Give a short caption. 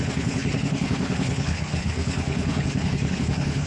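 Small motorcycle engine idling close by, a steady, evenly pulsing run.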